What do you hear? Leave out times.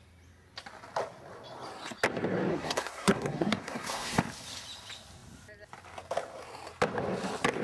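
Skateboard wheels rolling over plywood ramps and rough ground, with repeated sharp clacks and thuds as the board hits and lands.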